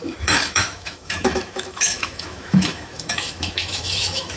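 A metal utensil clinking, knocking and scraping against steel cookware in a series of irregular sharp clicks.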